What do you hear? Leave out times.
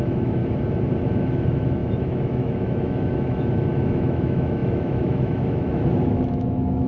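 Steady drone of a coach's engine and road noise heard inside the passenger cabin while it travels.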